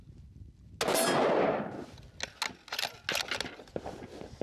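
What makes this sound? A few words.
rifle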